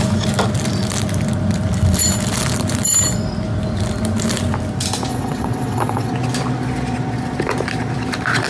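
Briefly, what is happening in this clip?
Hands handling a cardboard product box and a braided wiring harness with plastic connectors: scattered clicks, taps and rustles.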